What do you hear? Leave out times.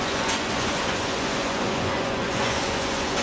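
Washing-powder filling and packing line machinery running: a loud, steady mechanical din with a continuous hum and frequent clicks and clatter.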